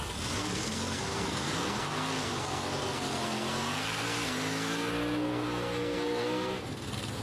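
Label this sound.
car engine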